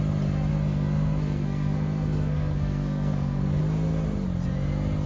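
CFMOTO ATV engine held at steady revs as its tyres spin and churn through deep mud, the revs dipping briefly about three and a half seconds in.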